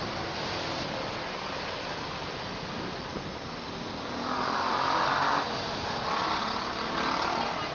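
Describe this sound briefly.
Street traffic over a steady background rush.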